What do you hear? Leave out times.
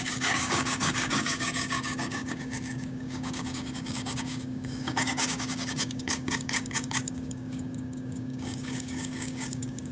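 Rubbing on a 1941 Argus AA camera as it is cleaned.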